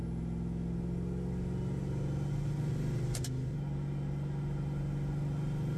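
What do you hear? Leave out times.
Supercharged Ram R/T pickup's Hemi V8 accelerating, heard from inside the cab.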